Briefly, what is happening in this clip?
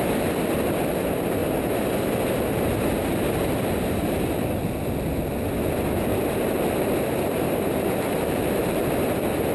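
Loud, steady wind rush from the airflow of a hang glider in flight buffeting a wing-mounted action camera's microphone.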